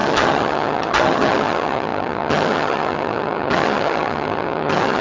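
Pistol shots from a 9mm Glock 19X fitted with a Radian Ramjet Afterburner compensator, echoing in an indoor range. About seven shots: two quick pairs in the first second and a half, then three single shots about a second apart.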